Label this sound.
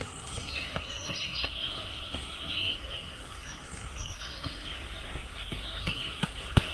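footsteps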